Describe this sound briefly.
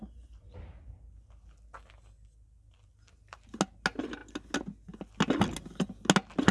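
Metal scooter-engine parts and hand tools clinking, knocking and clattering in short bursts as the aluminium variator cover is fitted onto a Honda Tact AB07 engine.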